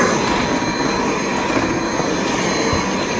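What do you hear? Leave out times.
A stick vacuum cleaner running steadily: a motor whine over rushing air noise.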